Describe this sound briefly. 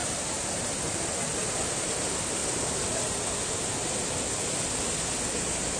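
Muddy floodwater rushing fast down a concrete channel and spilling over a small drop: a steady, unbroken rush of water.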